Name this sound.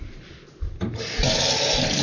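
water tap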